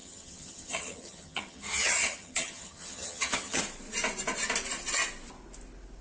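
Steel spatula and a stainless steel plate clinking and scraping against a tawa as toasted pav buns are lifted off the pan: a string of separate metal clinks and knocks, the loudest about two seconds in.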